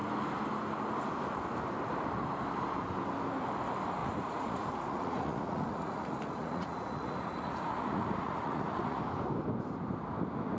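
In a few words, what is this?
traffic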